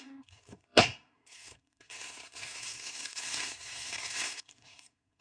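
Two sharp knocks from the black cardboard box being handled and opened, at the start and about half a second in. Then black tissue paper crinkles and tears for about two and a half seconds as it is pulled open past its round Samsung seal sticker.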